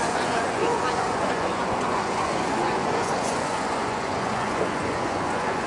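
Steady city-street background: traffic noise mixed with the voices of passers-by.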